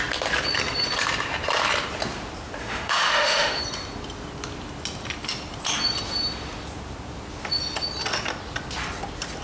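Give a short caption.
Ratchet wrench on a long socket extension clicking in short irregular runs, with metal clinks, as a new spark plug is wound down into the cylinder head. Faint short high chirps of birds recur in the background.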